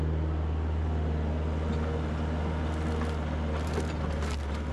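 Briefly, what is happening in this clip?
Kubota mini excavator's diesel engine running steadily as it works.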